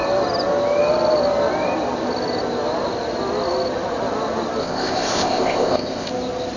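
Evening insect chorus: a steady high buzz with short chirps repeating under a second apart. Beneath it, a distant voice chants in long wavering notes: a call to prayer.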